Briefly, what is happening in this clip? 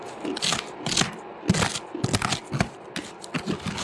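Hard buckwheat chunks being chewed.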